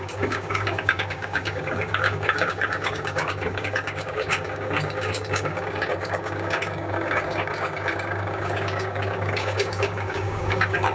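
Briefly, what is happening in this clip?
Cast-iron meat grinder running steadily with a constant low hum, crunching wafer ice cream cones and ice cream through its cutting plate, with dense crackling throughout.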